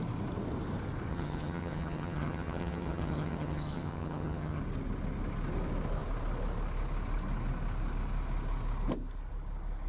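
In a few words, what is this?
crane truck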